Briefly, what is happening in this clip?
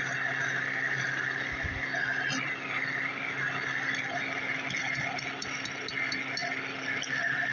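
Electric blender running steadily, its blades churning a thick, creamy eggless mayonnaise of milk, lemon juice and oil.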